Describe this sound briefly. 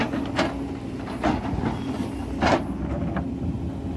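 JCB excavator's diesel engine running steadily under load with a constant hum, while the bucket scrapes and shoves soil and rock over the slope edge.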